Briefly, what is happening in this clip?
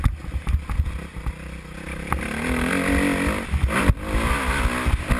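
Motocross bike engine revving hard, rising and falling in pitch as the rider accelerates and shifts, heard from a helmet-mounted camera with heavy wind rumble and frequent sharp knocks and rattles from the bumpy track.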